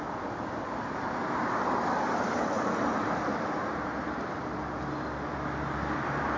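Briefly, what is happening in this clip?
Street traffic beside a tram line: a steady rush of passing cars and trams, with the hum of motors rising and falling as vehicles go by.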